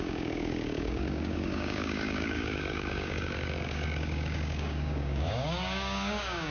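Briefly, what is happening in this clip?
Two-stroke gas chainsaw felling a tree.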